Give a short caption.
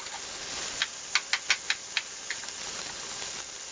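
Fennel pieces sizzling as they fry in a pan, with a steady hiss and many crackles and pops.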